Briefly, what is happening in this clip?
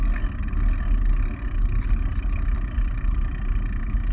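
Steady wind rumble and road vibration picked up by a bicycle-mounted camera while riding along a road.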